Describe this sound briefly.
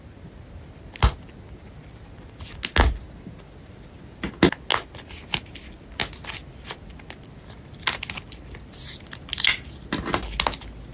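Flexible fridge magnets being handled and peeled off their card backing: scattered light taps and soft peeling rustles.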